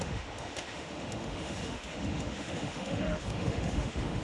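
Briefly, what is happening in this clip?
Wind rumbling on the microphone of a moving bicycle.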